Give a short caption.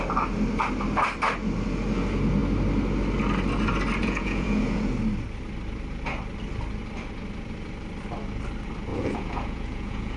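Merlo telehandler's engine running and revving as it works the pallets off the trailer, with scattered metallic knocks.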